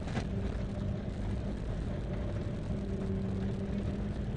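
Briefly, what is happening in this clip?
A truck engine running at low speed on a rough dirt road, heard from inside the cab. Its pitch rises and falls as the throttle changes. Scattered clicks and rattles come from the vehicle jolting over the bumps.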